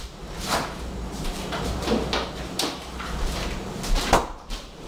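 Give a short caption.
Kitchen cupboard doors and dishes knocking and clattering as breakfast things are got out: a string of separate clicks and knocks.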